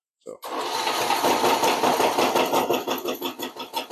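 Homemade drill-powered worm-castings sifter starting up: the electric drill drives the spring-mounted wooden screen trays into a fast, even thumping that shakes the screens, a bit noisy. The thumping slows and fades near the end as it is switched off.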